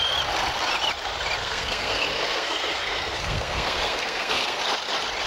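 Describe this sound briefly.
Several electric radio-controlled off-road racing cars running on a gritty track: high motor and gear whines rising and falling in pitch over a steady hiss of tyres on grit.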